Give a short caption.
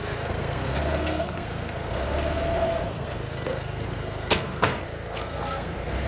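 Seed sacks being handled and loaded by hand.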